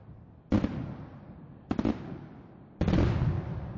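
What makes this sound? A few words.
fireworks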